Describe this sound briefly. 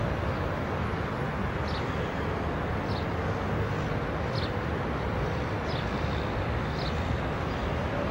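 Steady city traffic rumble.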